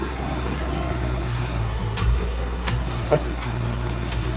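An insect calling with a steady high trill in long phrases of about two seconds, broken by short pauses, over a steady low hum.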